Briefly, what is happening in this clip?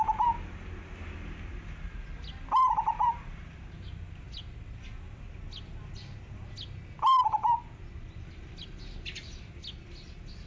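Zebra dove (perkutut) cooing.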